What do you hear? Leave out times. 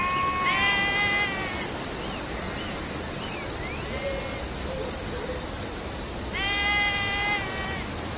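Sheep bleating.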